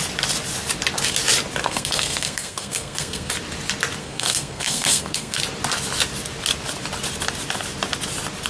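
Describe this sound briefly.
A sheet of paper being folded and creased by hand: irregular rustling and crinkling, with sharp crackles as the folds are pressed flat.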